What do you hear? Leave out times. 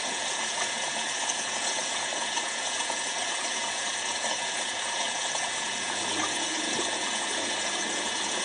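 Whirlpool AWO12963S front-loading washing machine on a wash cycle: the drum tumbling a wet load, water sloshing and splashing steadily inside.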